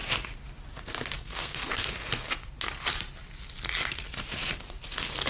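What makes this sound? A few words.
crinkling wrapper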